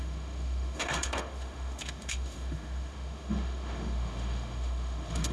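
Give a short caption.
Sharp metal clicks and clinks of wire cobra hose clamps being handled and fitted with pliers onto polypipe.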